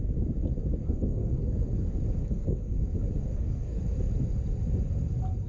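Steady low rumble of wind buffeting the microphone of a bow-mounted camera on a narrowboat under way, fading out at the very end.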